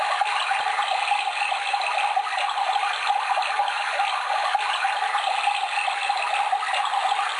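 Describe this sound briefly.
Built-in nature-sound tracks of a colour-changing sphere alarm clock, played through its small speaker.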